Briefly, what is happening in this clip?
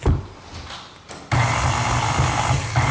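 A few light knocks.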